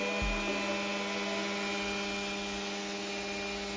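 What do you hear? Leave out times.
Indian mixer grinder (mixie) running steadily at full speed, grinding soaked grated coconut, cashews and spices with water into a wet paste: an even motor hum with several steady tones over a hiss.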